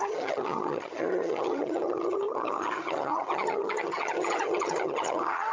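A hyena under attack by a pack of African wild dogs, giving a string of drawn-out calls that rise in pitch at their ends, mixed with growls, while the wild dogs' short high chirps keep up over it.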